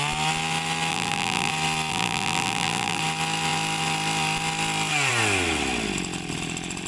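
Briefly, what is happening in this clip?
Tanaka 21 cc two-stroke brush cutter engine running.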